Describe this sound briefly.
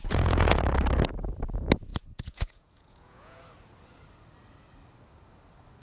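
Racing quadcopter's brushless motors and 5-inch propellers whining.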